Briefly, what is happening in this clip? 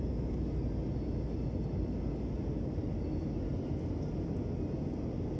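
Steady cabin noise of an Airbus airliner in flight, heard from a window seat beside the engine: the engines and the airflow make a constant rush.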